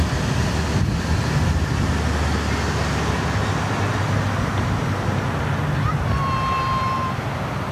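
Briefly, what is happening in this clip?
Ford LTD Crown Victoria sedan's engine running steadily as the car pulls away.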